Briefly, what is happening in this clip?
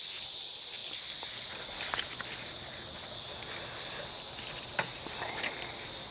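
Steady high-pitched insect chorus, with a few light clicks.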